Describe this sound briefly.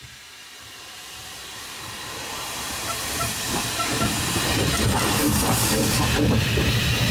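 Footplate of narrow-gauge steam locomotive No. 7, a new-build Tattoo-class engine.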